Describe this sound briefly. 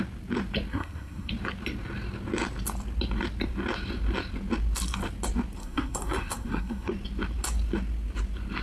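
Chewing and crunching chunks of hard clay with a blackened crust.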